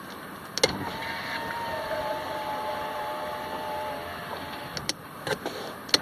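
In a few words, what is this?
power window motor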